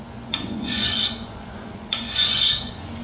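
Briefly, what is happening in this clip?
A Kai Shun kitchen knife's edge scraped hard across a ceramic rod to blunt it.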